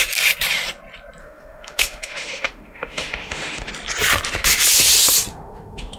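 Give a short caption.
Cardboard LP record jacket and paper being handled.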